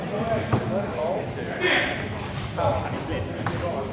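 Indistinct voices echoing in a sports hall, with a few sharp knocks.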